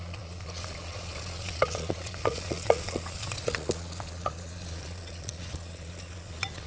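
Wooden spoon stirring a frying onion masala in a clay handi, with a faint steady sizzle. The spoon knocks lightly against the clay pot several times between about one and a half and four seconds in.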